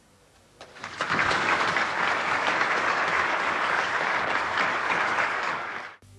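A large crowd applauding, starting about half a second in and cutting off abruptly near the end.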